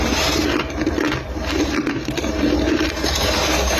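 Close-up, irregular crunching and chewing of freezer frost, with short clicks of a metal spoon against a stainless steel bowl.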